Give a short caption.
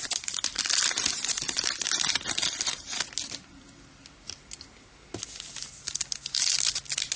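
Trading-card pack wrappers crinkling and tearing as packs of Donruss Optic basketball cards are ripped open and the cards handled, in runs of crackling with a couple of short lulls.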